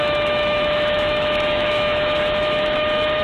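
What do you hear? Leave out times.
Electric power system of a foam RC F-18 jet, running on a 4S battery, whining steadily in flight over a rush of air noise, heard from a camera on the airframe.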